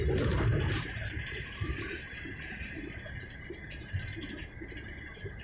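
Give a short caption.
Interior noise of a Heathrow Express Class 332 electric train at the gangway between carriages: a low rumble with a steady high hum and scattered light clicks and rattles.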